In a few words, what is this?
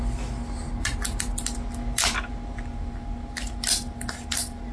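door lock cylinder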